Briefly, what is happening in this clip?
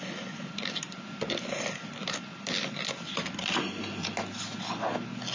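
Adhesive tape runner being run across a cardstock panel: a series of small clicks and short rasping strokes as the adhesive is laid down and the paper is handled.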